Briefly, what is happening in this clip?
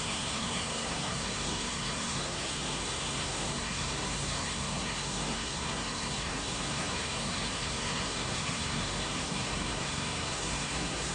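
Timberking B-20 portable band sawmill's engine running steadily.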